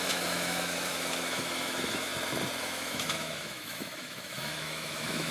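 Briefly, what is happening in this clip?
Diesel engine of a JCB 3DX backhoe loader running steadily while the machine pushes and digs earth.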